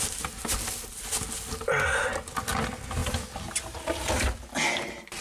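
Scratchy rustling and irregular light clicks as hands rummage through the bedding inside a doghouse, gathering hens' eggs laid there. A brief louder voiced sound comes about one and a half seconds in.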